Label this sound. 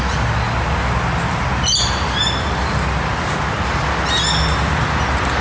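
bird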